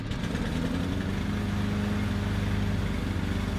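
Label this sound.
lawn mower engine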